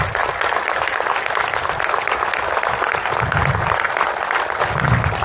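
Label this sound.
applause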